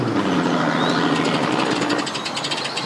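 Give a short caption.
Bass boat's 225 hp outboard held at high revs to power the boat onto its trailer.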